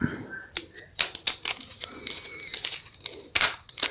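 Screwdriver turning a terminal screw on a push-button switch's contact block to clamp a wire: a run of small sharp clicks and scratches of metal and plastic, the loudest about three and a half seconds in.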